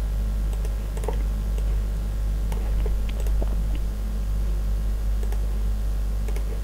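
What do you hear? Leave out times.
Scattered, irregular faint clicks of a computer mouse, over a steady low hum.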